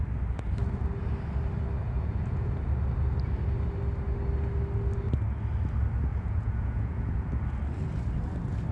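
Outdoor city ambience: a steady low rumble, like distant traffic and wind on the microphone. A faint steady hum comes in about half a second in and fades out past the middle.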